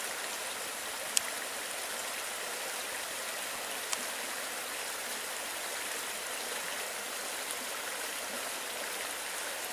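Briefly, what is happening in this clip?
Shallow rocky creek rushing over small rapids: a steady, even sound of running water.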